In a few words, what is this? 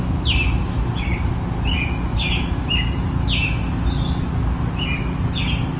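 bird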